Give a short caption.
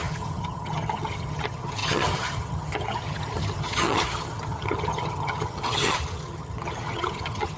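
Plastic bucket bailing muddy water from a shallow pond.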